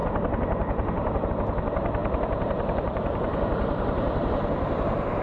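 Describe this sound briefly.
Bell 212 helicopter hovering overhead on a long line, its two-bladed main rotor beating steadily over the turbine noise.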